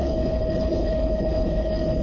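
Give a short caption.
Helicopter cabin noise in flight, heard from inside the cabin: a steady whine over a dense, loud low drone from the engine and rotor that does not change.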